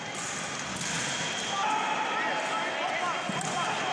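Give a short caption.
Saber fencing in a large hall: fencers' feet stamping on the pistes amid voices.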